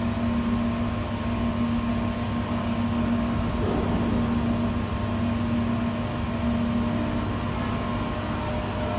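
Automatic pipe-elbow welding machine running with its arc lit on a steel elbow seam: a steady electrical hum over an even hiss.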